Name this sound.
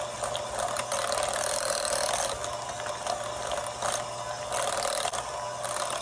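hand mixer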